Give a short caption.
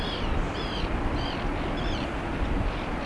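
Gulls calling, a run of short repeated cries over a steady low rumble of wind and harbour noise.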